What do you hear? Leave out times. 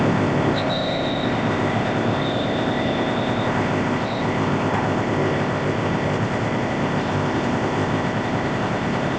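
Steady hiss of heavy rain pouring onto the station and tracks, mixed with the idling diesel engines of a KiHa 283 series express railcar waiting at the platform.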